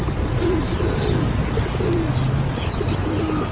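Outdoor bird ambience: a dove cooing in short, repeated low phrases, with faint high chirps of small birds over a steady background hiss.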